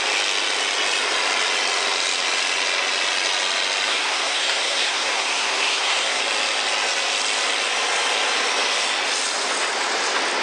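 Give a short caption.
John Deere farm tractor's diesel engine working under load as it pulls a weight-transfer sled at a steady pace, a constant noisy din with no rise or break.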